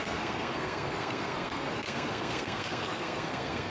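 Branches and twigs snapping and rustling as they are broken off by hand, with a few sharp cracks, the loudest about two seconds in and two more shortly after. A steady rushing background noise runs under them.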